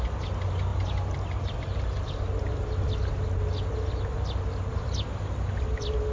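Outdoor insect and bird ambience: a steady high insect drone with short, falling high chirps repeating about twice a second, over a low steady rumble.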